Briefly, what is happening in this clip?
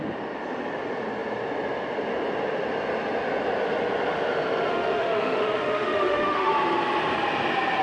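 Busan Metro Line 2 electric train pulling into a station and braking.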